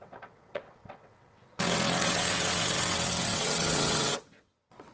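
A power tool, likely a cordless impact wrench, runs a seat belt anchor bolt in with a steady hammering whir for about two and a half seconds, then stops. A few light clicks of parts being handled come before it.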